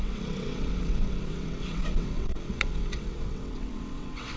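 Motorcycle engine running as the bike pulls away slowly, its pitch rising and falling with the throttle. A single sharp click about three seconds in.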